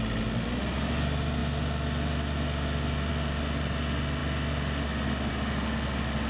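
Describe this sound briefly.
Yanmar EF393T tractor's diesel engine running steadily while it drives a rotary tiller through a flooded rice paddy.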